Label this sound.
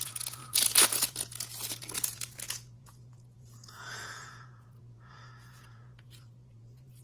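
card pack wrapper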